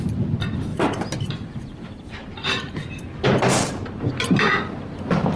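Crockery clinking and knocking as dishes are handled on kitchen cupboard shelves: about half a dozen separate clinks and knocks, the loudest and longest about three and a half seconds in.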